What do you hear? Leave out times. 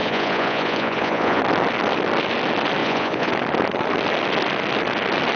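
Small motorboat under way across open water: a steady rush of wind and water noise with the boat's motor mixed in.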